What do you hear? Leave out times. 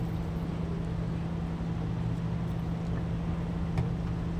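Steady low hum of an idling vehicle engine over an even background of street noise.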